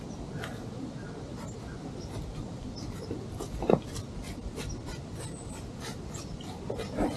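White-tailed deer's hooves rustling and crunching through dry fallen leaves in quick, irregular steps, with one sharper knock about halfway through.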